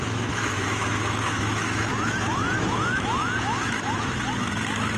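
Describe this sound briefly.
Homemade petrol-engined road-marking removal machine running and grinding a white line off the asphalt: a steady engine hum under a dense grinding noise.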